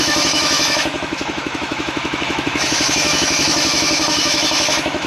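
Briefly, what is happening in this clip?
Homemade circular sawmill ripping waru wood into battens.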